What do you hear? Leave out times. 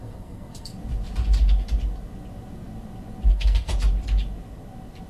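Typing on a computer keyboard, with scattered sharp clicks and dull low thuds at intervals.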